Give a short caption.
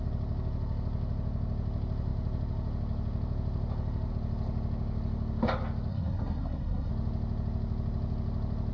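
Compact tractor engine idling steadily. A few sharp metal clanks sound over it as the steel sawmill track sections are shifted on their railroad-tie base.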